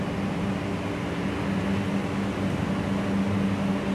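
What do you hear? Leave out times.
Gillig low-floor city bus under way, heard from inside the cabin: a steady drone of engine and drivetrain hum over road noise.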